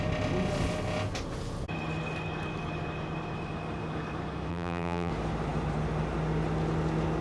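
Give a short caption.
KiHa 20-series diesel railcar running, its engine a steady mechanical sound.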